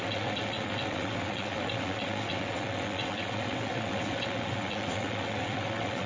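Steady background hiss with a low hum and a thin steady tone, broken by faint, irregular light ticks.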